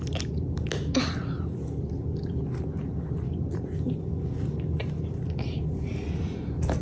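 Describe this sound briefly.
Small clicks and rustles of a leather planner being handled.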